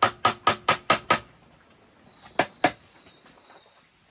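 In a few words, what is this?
bamboo knocking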